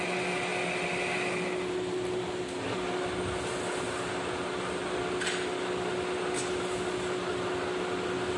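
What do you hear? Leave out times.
Metal lathe running steadily during thread cutting on a steel shaft, a constant hum of motor and gearing.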